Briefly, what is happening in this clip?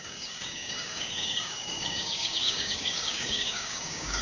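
Forest ambience.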